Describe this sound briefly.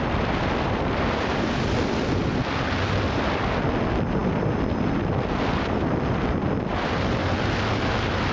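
FPV quadcopter's brushless motors and propellers in fast flight, heard from the onboard camera: a steady rush of wind and prop wash over a motor whine that rises and falls in pitch with the throttle.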